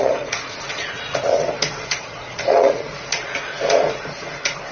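Wooden spatula stirring thick lentil dal in a non-stick pan: a rhythmic squelch with each stroke, about one every second and a quarter, with light sharp clicks of the spatula against the pan between strokes.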